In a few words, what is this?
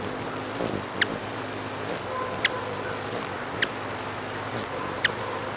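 bird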